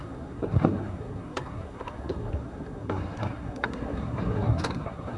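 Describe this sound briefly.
Water lapping against a small boat's hull with wind buffeting the microphone, over scattered light clicks and knocks as fishing tackle is handled.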